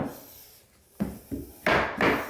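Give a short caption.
Rubber mallet knocking an engineered hardwood floor plank, about ten sharp taps at an uneven pace, driving the plank's tongue-and-groove joint tight against the row before it is stapled.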